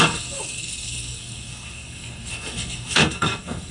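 Kitchen knife cutting through a whole watermelon, with two sharp crunches of the rind about three seconds apart and a few smaller cutting sounds between them.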